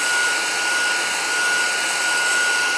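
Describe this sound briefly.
Handheld craft heat tool running steadily, its fan blowing hot air with a constant high whine from the motor, drying wet ink on paper.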